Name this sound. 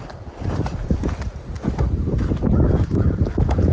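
camera handling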